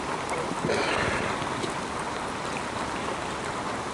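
Steady rain falling, with a single sharp knock about a second in.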